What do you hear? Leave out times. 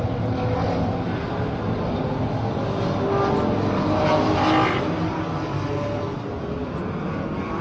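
Car engines running, a loud, steady engine noise throughout.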